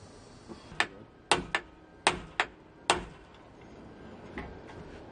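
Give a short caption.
Hammer blows on the iron fittings of a church bell's wooden headstock as it is being dismantled: about ten sharp, irregular strikes.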